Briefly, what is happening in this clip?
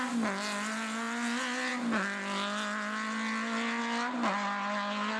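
Small hatchback race cars, among them a Zastava Yugo, accelerating hard uphill one after another, engines revving high with short dips in pitch at each upshift.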